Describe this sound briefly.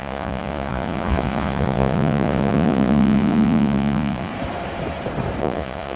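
A 2500-watt electric scooter riding over pavement: continuous road rumble and wind noise, with a steady whine throughout.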